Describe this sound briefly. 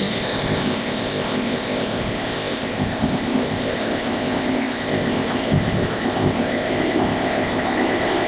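Electric train pulling out of an underground station, with the silver, red-striped body of a Sanyo Electric Railway train: its traction motor whine rises steadily in pitch as it accelerates past, over rumbling wheel and rail noise that grows louder.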